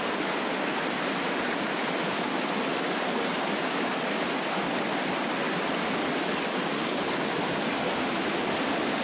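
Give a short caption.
Shallow mountain stream running over cobbles and rocks: a steady, even rush of water.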